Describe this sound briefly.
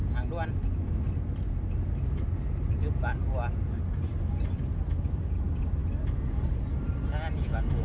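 Steady low road and engine rumble inside a moving vehicle's cabin.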